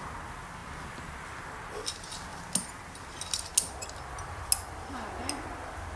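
Climbing hardware such as carabiners clinking: a scatter of about eight sharp, light metallic clicks over roughly three seconds, starting about one and a half seconds in, over a faint steady background hiss.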